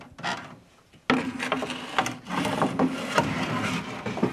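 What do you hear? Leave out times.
Kitchen handling sounds with no speech. First come scattered taps of a spoon against a metal baking tray.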